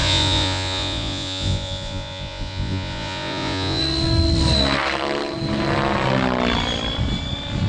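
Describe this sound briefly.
Radio-controlled model helicopter in flight.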